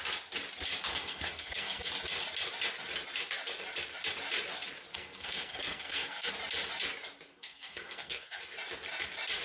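A Husqvarna chainsaw shaken and tilted by hand, its chain, bar and loose parts clattering in quick irregular rattles, with easing-off moments a few seconds apart. The shaking swirls fuel through the tank to flush out loose chips.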